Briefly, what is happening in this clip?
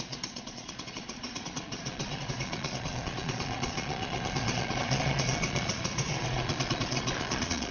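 Husqvarna 365 chainsaw's two-stroke engine running.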